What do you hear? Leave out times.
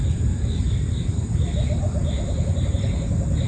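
Evening insect chorus: crickets chirping in short repeated pulses over a steady high insect drone, with a low background rumble.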